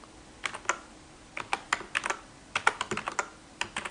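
Typing on a computer keyboard: a run of irregular keystrokes starting about half a second in, as a password is entered.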